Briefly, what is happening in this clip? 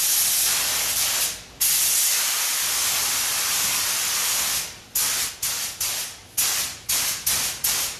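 Compressed-air paint spray gun hissing as silver metallic base coat is blended onto panels. Long passes with the trigger held are broken by a few short pauses.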